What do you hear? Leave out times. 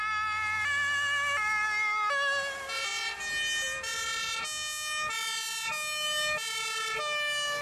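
Fire-service two-tone sirens (German Martinshorn) sounding, jumping back and forth between a high and a low note.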